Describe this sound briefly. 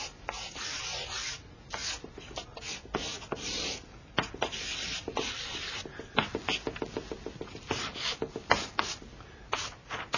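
A thick black pen drawing on a large paper sketch pad.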